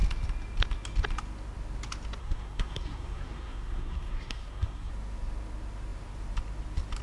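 Computer keyboard typing: scattered, irregular keystrokes, bunched in the first second and a half and sparser after, over a faint steady low hum.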